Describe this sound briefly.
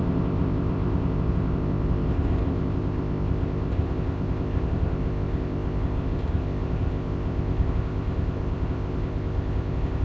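Volvo B7RLE city bus's six-cylinder diesel engine running steadily with a deep rumble.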